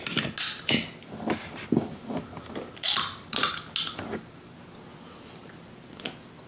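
A can of Red Bull being opened: a quick series of clicks and taps on the can, then the tab cracks open with a short fizzing hiss about two and a half seconds in, followed by a couple more clicks.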